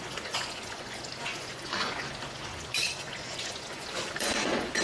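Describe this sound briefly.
Metal ladle scooping thick egg curry from a steel kadai and clinking against the pan and a small steel bowl while serving.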